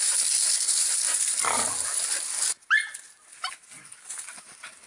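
A rustling hiss that cuts off abruptly, then a Samoyed puppy gives one sharp yip about three seconds in and a fainter second yip just after.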